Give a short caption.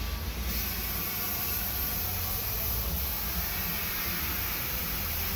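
Paint spray booth's ventilation fans running: a steady low rumble of moving air.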